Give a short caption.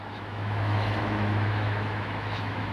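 Traffic noise from a vehicle going by on the road beside the field.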